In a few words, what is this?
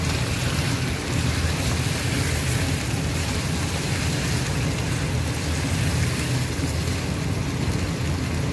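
frying oil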